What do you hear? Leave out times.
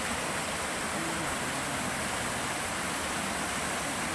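Forest stream rushing steadily over rocks and small rapids, an even unbroken hiss.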